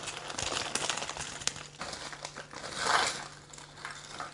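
Plastic bag of frozen mixed seafood crinkling as it is handled, with scattered light clicks and a louder rustle about three seconds in.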